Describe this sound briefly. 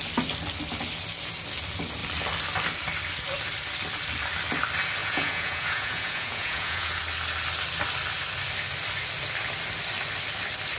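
Masala-coated whole fish shallow-frying in hot oil in a pan: a dense, steady sizzle and crackle.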